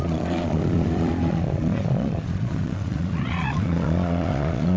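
Lifted ATV engine revving hard, its pitch rising and falling as the machine wheelies through a muddy water hole.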